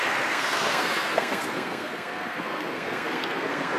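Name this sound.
traffic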